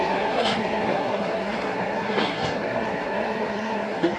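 Electric space heater with its fan running: a steady rushing airflow that slowly grows fainter, with a short sharp knock near the end.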